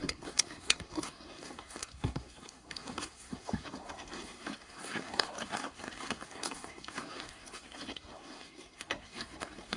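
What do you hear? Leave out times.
Two-week-old Lancashire Heeler puppies nursing from their mother: faint, irregular suckling clicks and smacks, with small puppy noises and shuffling on a blanket.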